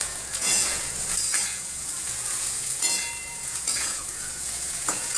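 Metal spatula stirring and scraping potatoes and long beans in a steel kadai, over a steady sizzle of the vegetables frying. The spatula knocks sharply against the pan several times, each knock ringing briefly.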